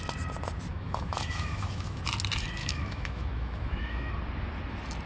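Stray cats meowing, a few short meows about one and a half and three and a half seconds in. Near the start comes a quick run of sharp clicks or taps.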